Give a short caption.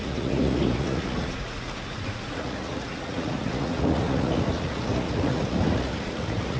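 Steady rain with low, rolling thunder.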